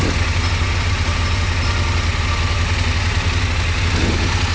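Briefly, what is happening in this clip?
BMW motorcycle engine idling steadily with a low hum while the bike stands still.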